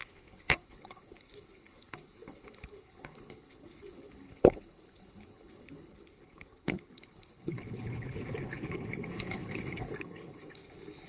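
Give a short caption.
Underwater sound of a scuba diver breathing.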